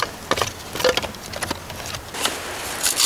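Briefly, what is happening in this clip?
Irregular sharp snaps, clicks and short scrapes of dry wood being worked by hand.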